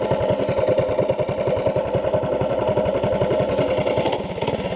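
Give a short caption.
Predator 212 single-cylinder four-stroke engine on a Doodlebug mini bike idling with a steady beat.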